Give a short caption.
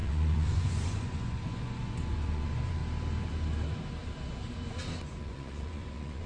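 Bus interior on the move.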